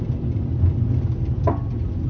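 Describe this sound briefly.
A car's engine and road noise heard from inside the cabin while driving slowly: a steady low rumble, with a few sharp clicks and knocks along the way.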